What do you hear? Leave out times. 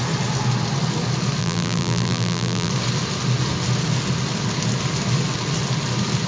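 Food frying in hot oil.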